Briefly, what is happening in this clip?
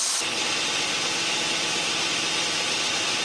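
Farm machinery running at harvest.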